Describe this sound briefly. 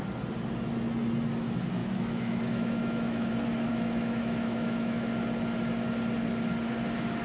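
Charmilles Robofil 290 wire EDM running with a steady machine hum, its water flushing over the cut.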